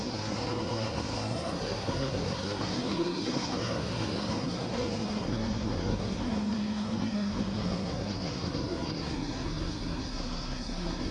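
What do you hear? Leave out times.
Volvo B7LA bus's six-cylinder diesel engine and automatic gearbox pulling the bus along, heard from inside the passenger saloon.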